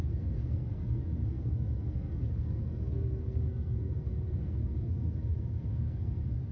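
Airliner's jet engines at takeoff thrust, heard from inside the passenger cabin during the takeoff roll: a loud, steady, deep rumble. A faint steady whine rides on top for a couple of seconds midway.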